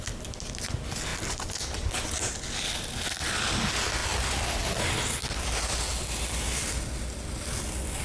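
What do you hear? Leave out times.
Masking tape being peeled off the edges of a painted watercolor-paper sketchbook page.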